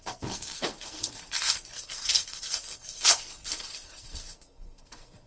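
Plastic and foil trading-card pack wrapping crinkling and tearing as a pack is opened by hand, in a run of short crackles; the loudest is about three seconds in.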